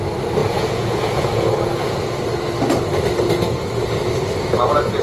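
Inside a JR East 185 series electric train carriage on the move: steady running noise of motors and wheels on the rails, with a single sharp knock at the very start.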